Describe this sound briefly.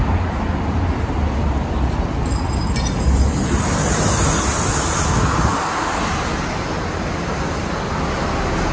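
Road traffic running steadily past a city bus stop.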